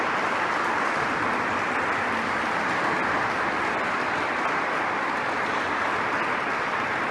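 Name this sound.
audience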